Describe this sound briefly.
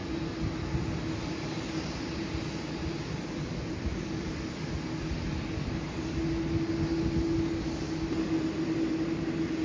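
Boeing 787-9 airliner's jet engines running at ground idle with a steady hum, a low rumble swelling and fading a couple of times.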